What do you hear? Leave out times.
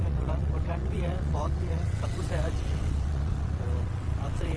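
Loud road traffic and vehicle noise.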